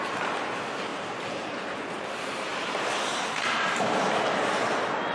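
Ice hockey game in an indoor rink: a steady wash of skates on the ice and arena noise, with one sharp knock from the play about three seconds in.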